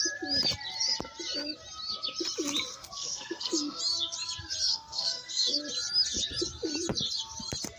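Pigeon squabs begging for food: a rapid run of high, squeaky cheeps that goes on without a break, with adult pigeons cooing low underneath.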